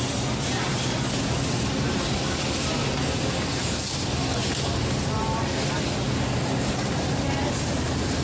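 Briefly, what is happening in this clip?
Supermarket background: a steady low hum of the store, with faint distant voices now and then.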